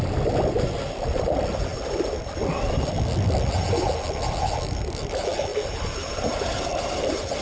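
Creek water rushing and gurgling, a steady uneven noise with no clear rhythm.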